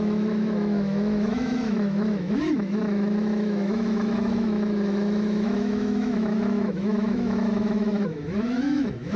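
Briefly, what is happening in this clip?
Five-inch FPV quadcopter (Diatone Roma F5 with Mamba Toka 2207.5 1700KV motors on a 6S battery) in flight, its motors running at a steady whine.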